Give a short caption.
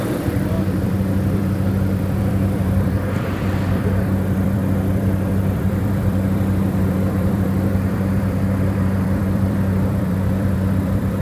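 Diamond DA40 light aircraft's piston engine and propeller droning steadily, heard inside the cockpit in flight.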